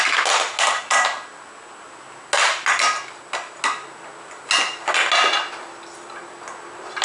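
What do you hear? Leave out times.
A spoon clattering and scraping against a stainless steel bowl while toy blocks are scooped. It comes in runs of quick clinks separated by short pauses.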